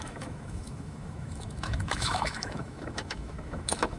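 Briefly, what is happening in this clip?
Small sounds of a plastic fishing kayak on the water: a steady low rumble with scattered clicks and rattles of fishing gear being handled.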